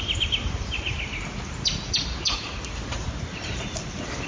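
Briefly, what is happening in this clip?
Birds chirping: a few short quick trills and single high notes now and then, over a steady low outdoor rumble.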